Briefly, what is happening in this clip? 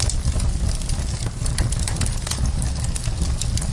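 Wood logs burning in a fireplace.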